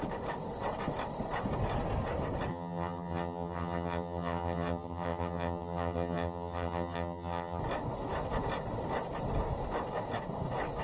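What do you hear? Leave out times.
SECR H class 0-4-4 tank steam locomotive No. 263 working, heard close up on the engine: a steady hiss of steam over the running noise of the locomotive.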